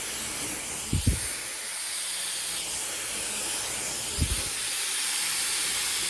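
Handheld hair dryer blowing steadily through a narrow concentrator nozzle while a section of hair is pulled through a round brush, detangling it with heat. Two soft low thumps about one and four seconds in.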